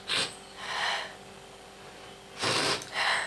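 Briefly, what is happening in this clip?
A woman sniffing black pepper powder hard up her nose: a quick run of short, sharp sniffs with a few longer breaths between them. The pepper burns her nose but brings no sneeze.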